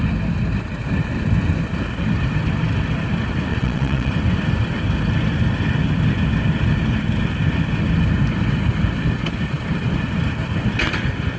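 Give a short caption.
Changfa CF866 combine harvester running steadily, its engine and working machinery making a continuous dense hum.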